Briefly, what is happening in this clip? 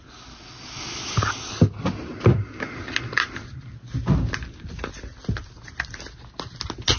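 Unboxing handling noise: paper rustling and crinkling as a folded instruction leaflet is taken from the metal tin and unfolded, with scattered clicks and taps as the tin and the small USB device are handled by gloved hands.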